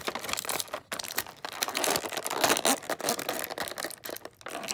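Clear plastic action-figure packaging crinkling and crackling loudly as it is handled and the figure is pulled out of it, a dense run of irregular crackles that peaks about halfway through.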